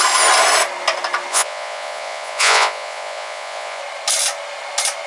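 Cordless drill boring through sheet steel, its motor whine rising for about a second and a half, then three short crackling bursts of MIG tack welding on a car-body sill panel, over a steady hiss.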